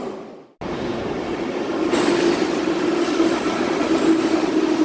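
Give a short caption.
81-717/714-type metro train pulling away from an underground platform. Its traction motor whine holds steady.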